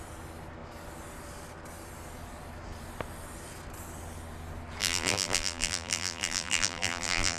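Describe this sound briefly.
SprayMax 2K aerosol paint can spraying in bursts of hiss as the fairings are coated.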